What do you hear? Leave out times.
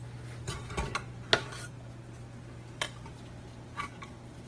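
Bread knife, baking trays and wooden cutting board being handled.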